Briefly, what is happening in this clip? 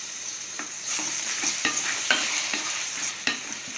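Chicken pieces, onions and tomato sauce sizzling in a stainless-steel pan while a wooden spatula stirs them, scraping and knocking irregularly against the pan.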